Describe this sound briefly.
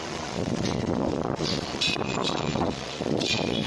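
Wind buffeting the microphone in irregular gusts over the steady noise of a construction site with machinery running.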